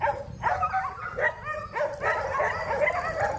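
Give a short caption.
Many shelter dogs barking, yipping and whining at once.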